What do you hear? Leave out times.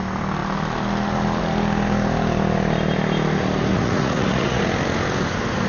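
Road traffic running steadily.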